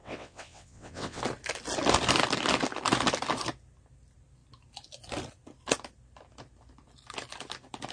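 Rustling and crunching of popped veggie-and-potato chips being taken from the bag and bitten, most intense in the first few seconds. Scattered crunches of chewing follow twice more.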